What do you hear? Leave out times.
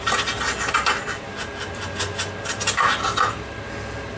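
Paintbrush scratching and stippling dry weathering pigment onto a plastic model tank's hull, in irregular bursts of fine scratchy clicks with short pauses between them.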